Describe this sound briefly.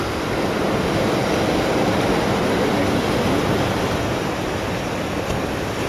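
Sea surf washing on the shore.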